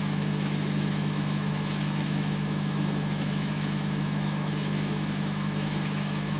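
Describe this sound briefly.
Aquarium pump or filter running: a steady low hum with a faint wash of moving water.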